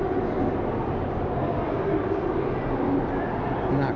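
Steady crowd chatter: many voices talking at once with no single one standing out.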